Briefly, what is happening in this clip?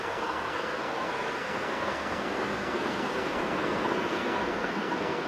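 Jet engine roar of a Thai Airways Airbus A380, with four Rolls-Royce Trent 900 engines, during its landing rollout.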